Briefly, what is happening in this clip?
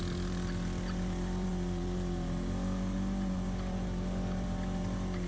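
Polaris RZR 900S side-by-side's twin-cylinder engine running under way.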